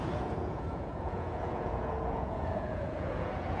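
Steady street ambience: a low, even rumble of city traffic.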